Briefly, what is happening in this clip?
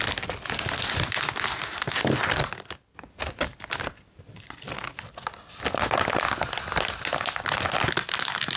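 A plastic candy bag crinkling as it is torn open and handled by hand.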